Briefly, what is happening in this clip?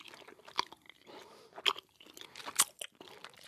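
Close-miked chewing of soft gummy candies.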